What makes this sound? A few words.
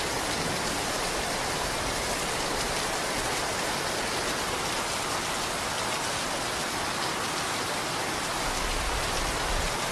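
thunderstorm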